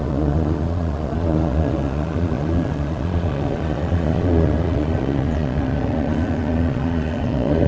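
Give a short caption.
Outdoor ambience: a steady low rumble of traffic.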